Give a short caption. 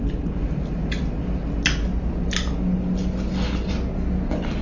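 A man eating a pork cutlet with chopsticks: scattered light clicks of the chopsticks and dishes and chewing.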